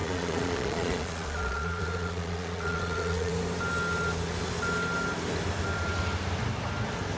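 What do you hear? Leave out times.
Caterpillar 980 wheel loader's diesel engine working through its load-and-back-up cycle.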